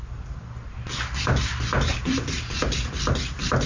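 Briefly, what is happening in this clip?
Wooden paint stick scraping and stirring thick marine body filler (Evercoat Formula 27) in its can, the separated filler being mixed back toward a putty consistency.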